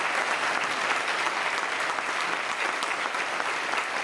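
An audience applauding: many people clapping at once in a steady, dense spread of hand claps.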